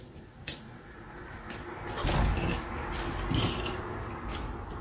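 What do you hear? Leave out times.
Cardboard jigsaw puzzle pieces being pulled apart and sorted by hand on a tabletop: faint, scattered light clicks and rustles.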